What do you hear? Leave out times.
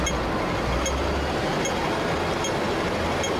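Audible pedestrian crossing signal ticking rapidly.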